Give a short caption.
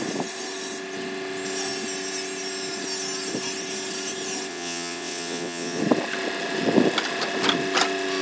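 Hand work on a bulldozer's steel frame.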